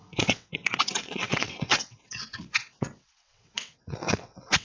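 Hands handling a laptop RAM module and small parts: a quick run of sharp clicks and rustles, then a few separate clicks near the end.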